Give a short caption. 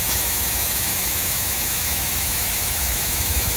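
Steady outdoor background hiss over a low rumble.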